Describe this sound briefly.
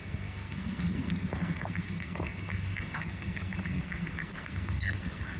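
Cat chewing olives: faint, irregular small clicks and smacks of its mouth and teeth.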